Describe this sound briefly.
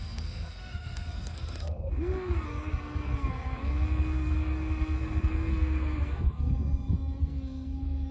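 Small electric motors of a Huina 1:14-scale RC excavator whining as it digs, lifts and swings its boom.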